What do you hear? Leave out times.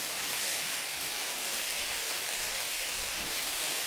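Heavy rain pouring down onto a waterlogged road, a loud steady hiss.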